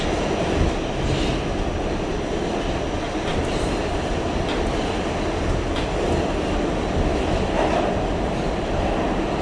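Interior running noise of a Pullman-Standard R46 subway car underway in a tunnel: a steady rumble of wheels and running gear, with a few faint, irregular clicks from the wheels on the track.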